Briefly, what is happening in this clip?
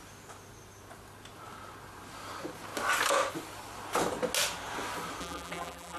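Stoeger RX20 S2 break-barrel air rifle being fired.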